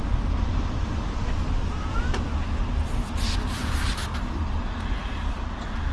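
Rumble of a coach's engine and road noise heard inside the cabin while driving. There is a short rising squeak about one and a half seconds in, and a cluster of clicks and rattles from about two and a half to four seconds in.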